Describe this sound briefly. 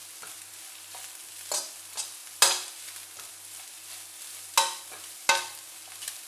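A metal slotted spatula scraping and tossing vegetables and egg in a nonstick wok, with about seven sharp scrapes at uneven intervals over a light sizzle of frying.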